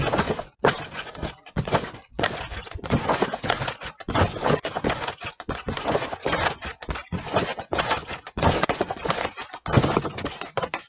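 Dense crackling and scraping as a large wooden walking moai figure rocks and shuffles its feet across wooden boards, in rapid uneven bursts that stop abruptly near the end.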